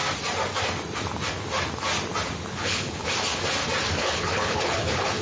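Kittens suckling at their mother cat, a rhythmic run of wet sucking and smacking clicks, about three or four a second, as they jostle for milk.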